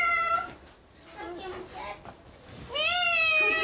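A cat meowing: two long, high, drawn-out meows, the first tailing off just after the start and the second beginning near the end.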